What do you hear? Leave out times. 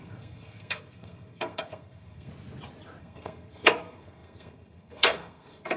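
Metal tools clinking and knocking against fittings on the machine's underside in irregular sharp knocks.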